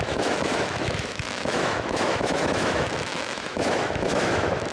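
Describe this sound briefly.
Fireworks display: aerial shells bursting in quick succession, a dense run of sharp bangs and crackling with hardly a pause.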